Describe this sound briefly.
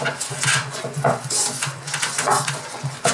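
Hands working loose the knots in a hoisting line at a window sill: irregular rustling, scraping and light clinks, over a steady low hum.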